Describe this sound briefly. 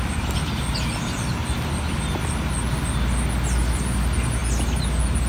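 Footsteps on a concrete sidewalk over a steady low outdoor rumble, with a few faint bird chirps.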